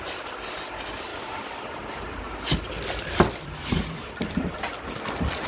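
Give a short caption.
Unboxing handling noise: scattered knocks and clicks.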